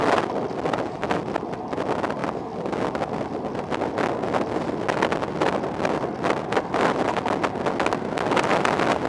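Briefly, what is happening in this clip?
Wind rushing over the microphone of a camera on a moving bicycle: a loud, steady rush of noise with rapid gusty flutter.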